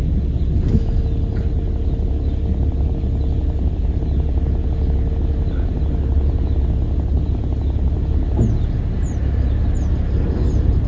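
Steady low rumble of a car driving, with a faint steady tone for a few seconds early on and a series of faint, short high chirps.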